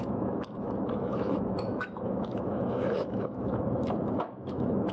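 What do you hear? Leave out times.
A person chewing and biting food close to the microphone, with many small clicks of the mouth and food throughout.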